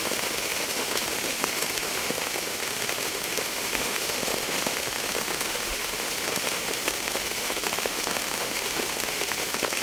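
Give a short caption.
Steady rain falling: an even hiss of many small drops striking, with no change in strength.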